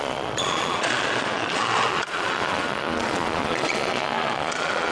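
Pickleball paddles hitting the ball: about five sharp pops at irregular intervals, the loudest about two seconds in, over a steady background din.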